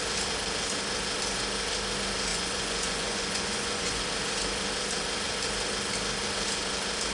köln, filmpalette - film projector and spool
24.03.2009 21:30 projector running, film spool hits unwinding movie periodically.